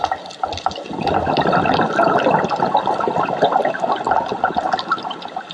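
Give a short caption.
Scuba diver breathing through a regulator, heard underwater: exhaled air bubbling out with clicks and gurgles.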